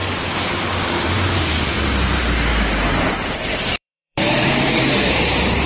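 Road traffic going by on a street: engine rumble and tyre noise from passing vehicles, swelling as one comes closer. About two-thirds of the way in it breaks off in a moment of silence, then the traffic sound carries on.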